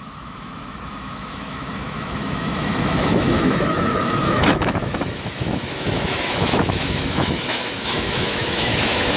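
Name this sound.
freight train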